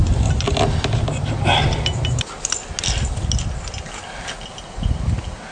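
Low rumble on the helmet camera's microphone, with light metallic clicks of climbing gear as a cam is worked into a rock crack. The rumble stops abruptly about two seconds in, leaving quieter scattered clicks and a soft knock about four and a half seconds in.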